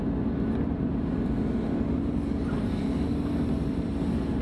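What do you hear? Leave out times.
Ponsse Buffalo forwarder's diesel engine running at a steady speed, a constant drone.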